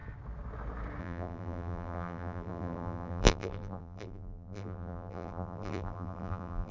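A car's engine running at a distance with a steady low rumble and a faint hum. A single sharp click about three seconds in is the loudest sound, followed by a few fainter ticks.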